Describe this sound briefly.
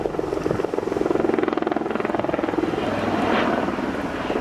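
Aerospatiale Squirrel helicopter's turbine and rotor running in flight.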